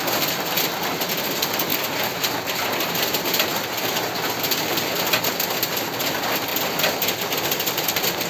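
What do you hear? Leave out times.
Heavy rain falling steadily, pattering on leaves and hard surfaces.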